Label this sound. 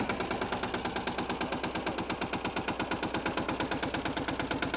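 tractor engine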